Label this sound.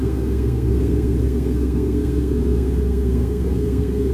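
rumble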